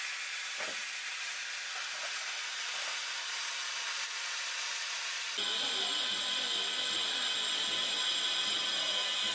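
Green Robert Stephenson & Hawthorns saddle tank steam locomotive standing with steam hissing steadily. A little over halfway through the sound cuts to a closer, higher hiss with a faint low pulsing a little under twice a second.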